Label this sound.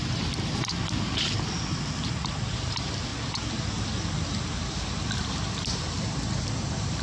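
vehicle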